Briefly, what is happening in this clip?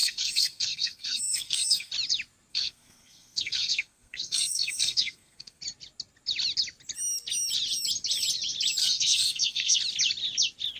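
Bar-winged prinias (ciblek) singing: rapid, high chattering chirps in long dense bursts.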